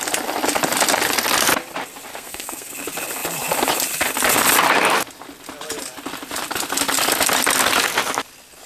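Mountain bike tyres crunching and crackling over loose rock and dirt as riders descend a rock garden, in three passes that each cut off abruptly.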